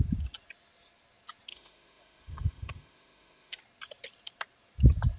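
Computer keyboard keys clicking irregularly as a command is typed, with three dull low thumps: at the start, about halfway and near the end.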